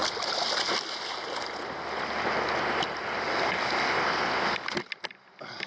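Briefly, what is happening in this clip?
Water rushing and splashing as a wakeboard skims across a lake, heard close at the water's surface as a steady hiss of spray.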